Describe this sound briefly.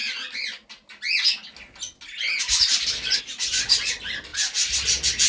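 Flock of budgerigars chattering.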